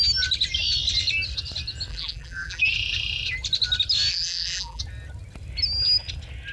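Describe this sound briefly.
Marsh birds at dawn picked up by a parabolic dish microphone: many overlapping songs, chirps and calls.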